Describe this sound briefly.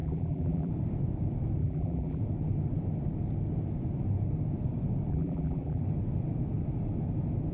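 Airbus A350-900 cabin noise heard from a window seat over the wing: the steady low rumble of its Rolls-Royce Trent XWB engines and the airflow past the fuselage in flight.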